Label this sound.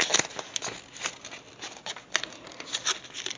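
paper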